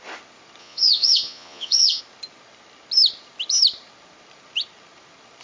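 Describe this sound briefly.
Baby chickens peeping: short, high peeps in quick runs of two to five.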